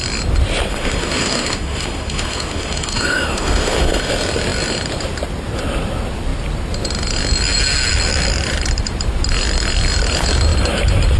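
Spinning reel cranked in spells to retrieve a lure: a faint whirring with fine, rapid clicking that starts and stops several times, with a low rumble rising near the end.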